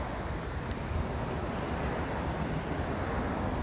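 Steady low rumble of motor vehicle noise, with a faint click about a second in.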